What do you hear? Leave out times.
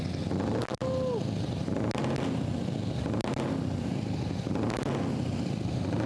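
Scania R520's V8 diesel running loudly through an open, straight-through exhaust pipe.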